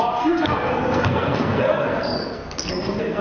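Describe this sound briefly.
A basketball game in a large gym.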